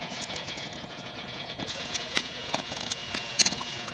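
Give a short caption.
Irregular small metal clicks and taps of a screwdriver and hands working on a dial pressure gauge as it is taken apart: the needle prised off and the back screws undone.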